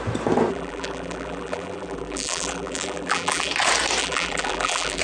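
Clear plastic shrink-wrap being snipped and peeled off a plastic pot, crinkling in a run of sharp crackles from about halfway through.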